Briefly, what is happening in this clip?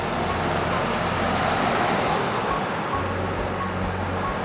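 Road traffic on a street: cars passing close by, the noise swelling as vehicles approach.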